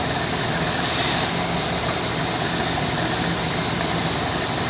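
Steady background room noise, a low hum with an even hiss and no distinct event.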